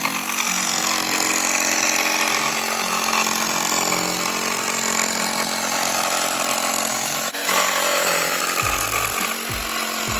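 Milwaukee 12-volt cordless jigsaw with a Diablo blade running steadily while cutting curves through a thin MDF sheet. The sound dips for a moment about two-thirds of the way through, then goes on at the same level.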